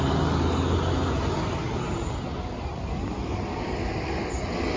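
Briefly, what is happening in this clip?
Nova Bus LFS city bus pulling away from the stop, its engine rising in pitch as it accelerates, easing off.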